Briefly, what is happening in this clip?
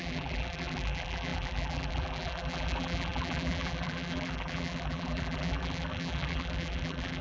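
Union Pacific freight train rolling past: a heavy, steady rumble of locomotives and wheels on the rails, with some clatter.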